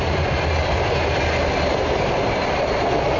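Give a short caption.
A train running past on the track, a steady loud rumble and rush of wheels on rails.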